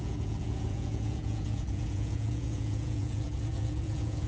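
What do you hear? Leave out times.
408 cubic-inch V8 in a Chevrolet single-cab pickup idling steadily.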